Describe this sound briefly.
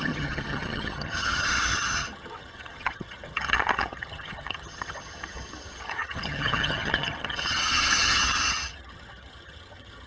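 Underwater sound of a scuba diver breathing through a regulator.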